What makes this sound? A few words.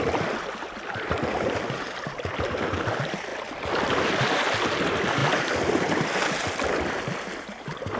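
boat splashing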